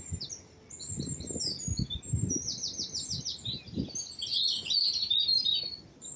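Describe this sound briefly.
A small songbird singing a long run of quick, high twittering phrases and rapid trills, with soft low thuds of footsteps underneath.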